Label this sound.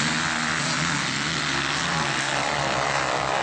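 motocross bike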